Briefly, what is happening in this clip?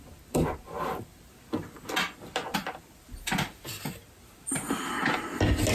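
Handling clicks and knocks as a wire connector is pushed onto a small sealed lead-acid battery's terminal and the power lead and plastic fish finder unit are handled on a wooden table.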